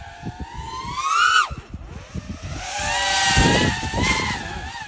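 FPV quadcopter's brushless motors whining: the pitch climbs for about two seconds and drops sharply as the throttle is cut, then rises again about a second later with a louder whine and rush of propeller air that wavers before easing off near the end.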